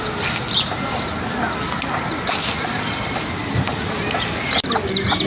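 A hen clucking quietly, with short high bird chirps scattered through.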